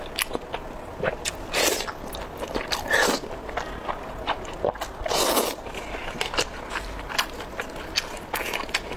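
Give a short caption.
A person biting and chewing chili-coated oysters close to a clip-on microphone.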